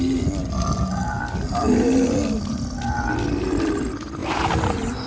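Monster roars and growls, several in a row, with a short burst of hiss about four and a half seconds in.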